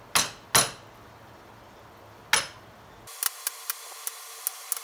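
Hammer blows on the end of a metal punch-like tool set in a hole in a wooden block held in a bench vise: three sharp strikes, two close together and a third about two seconds later. Then the low background hum cuts off suddenly and a run of light clicks and ticks follows.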